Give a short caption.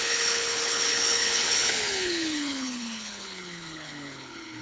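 Vacuum cleaner running steadily at full speed.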